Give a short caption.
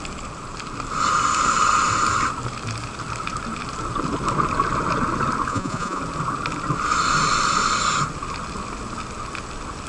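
Scuba diver breathing through a regulator underwater.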